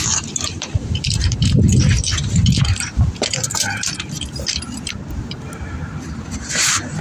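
Handling noise of a phone being moved about while filming: scattered small clicks and rattles, with two low thumps about one and a half and two and a half seconds in.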